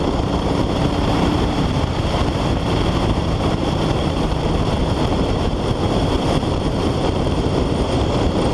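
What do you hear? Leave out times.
Kawasaki Vulcan 900 Classic's V-twin engine running steadily at road speed, mixed with a constant rush of wind and road noise.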